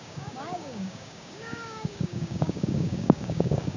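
Two drawn-out, meow-like calls: a short one that rises and falls, then a longer one that slowly falls in pitch. A single sharp click follows near the end, over low murmuring.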